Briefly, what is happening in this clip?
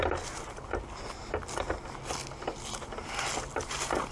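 Footsteps through dry underbrush: dead leaves and twigs crackling and snapping underfoot, many irregular crackles without a break.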